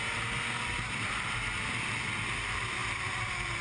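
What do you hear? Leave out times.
Honda CBR600 inline-four engine ridden hard on a track, with heavy wind rush on the microphone. The revs climb, drop, hold briefly.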